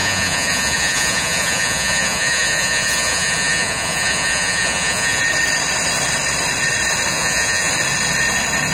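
High-pressure LPG torch burning with a steady hiss, its flame heating a wire joint red-hot for brazing. A thin steady whistle runs through the hiss.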